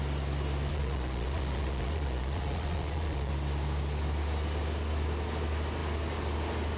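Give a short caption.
Sawmill band saw running with a steady low hum.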